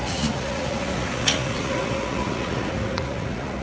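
Steady low electrical hum with a faint constant whine from the Set F1 heritage red electric train standing at the platform, with a few faint clicks.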